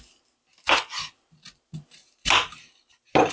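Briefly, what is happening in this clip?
Kitchen knife slicing a whole peeled onion on a wooden cutting board: about six separate slow strokes, each ending in a knock of the blade on the board, the later ones louder.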